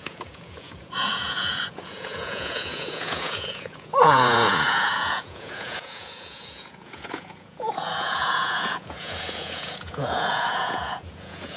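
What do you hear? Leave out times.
A man's breathy eating noises.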